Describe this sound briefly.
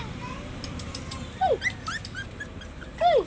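Young puppies whimpering.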